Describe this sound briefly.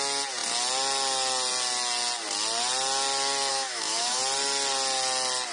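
Two-stroke chainsaw ripping lengthwise along a large log under load. The engine runs loud and steady.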